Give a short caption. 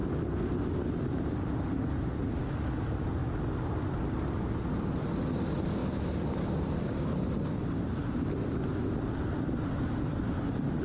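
Motorcycle engine running at a steady cruising speed, heard under a constant rush of wind and road noise on the bike-mounted camera's microphone.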